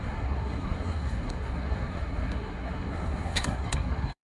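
Steady low rumble of outdoor background noise, with a few light clicks of tool gear being handled about three and a half seconds in; the sound drops out completely for a moment near the end.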